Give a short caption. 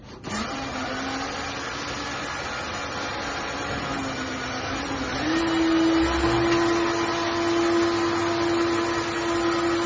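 Electric drive motor and gearbox of a 1/14-scale remote-control 6x6 truck whining as it drives, the pitch stepping up and down with speed. It stops briefly several times and starts again.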